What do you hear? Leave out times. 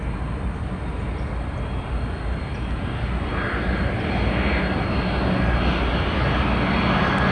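Jet airliner engines.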